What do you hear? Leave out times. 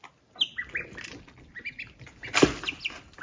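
Young chicks and ducklings peeping: scattered short, high cheeps that fall in pitch.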